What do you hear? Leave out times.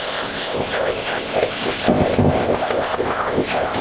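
High-pressure washer jet hissing steadily as it blasts water against a truck's steel bumper, fuel tank and tyre. The spray's tone changes a few times as it moves between surfaces.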